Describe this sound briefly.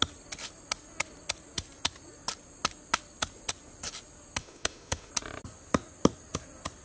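Steady high-pitched drone of crickets or cicadas.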